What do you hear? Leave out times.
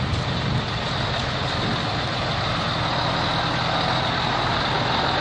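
Engines of old heavy trucks running as they drive slowly past close by, a steady low rumble.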